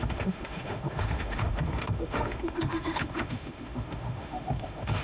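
Irregular plastic clicks, knocks and rubbing as an aftermarket 9-inch Android head unit is handled and pressed into a car's dashboard opening, with its cables tucked in behind it.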